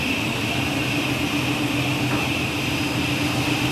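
A four-layer bubble wrap film machine running: a steady mechanical hum with a constant high whine over it.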